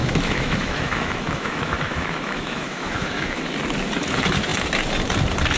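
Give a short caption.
Riding noise of a Scott E-Genius electric mountain bike on a wet gravel and slush path: a steady rush of tyre noise and wind on the microphone.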